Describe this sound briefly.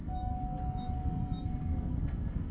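Steady low rumble of street traffic and tram noise.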